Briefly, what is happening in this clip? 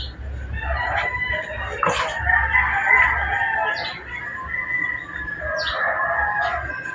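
Roosters crowing, several long calls one after another and partly overlapping.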